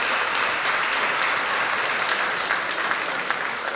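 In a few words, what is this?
audience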